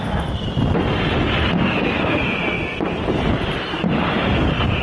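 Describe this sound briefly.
Fireworks display by Feuerwerke Jost: aerial shells bursting.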